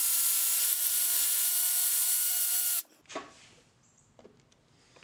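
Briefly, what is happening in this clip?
Power drill boring into plywood.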